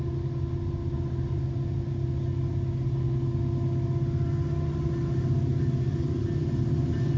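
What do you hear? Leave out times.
Diesel locomotives at the head of a freight train approaching. It is a steady low engine drone that grows steadily louder as the lead units draw near and pass close by.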